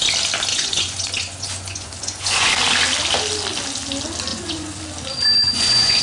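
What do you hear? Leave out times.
Cheese nuggets sizzling as they go into hot oil in a kadhai.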